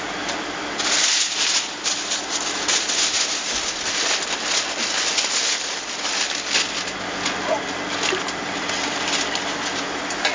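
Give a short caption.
Aluminium foil and paper crinkling and rustling in irregular bursts as chicken is wrapped by hand, over a steady low hum.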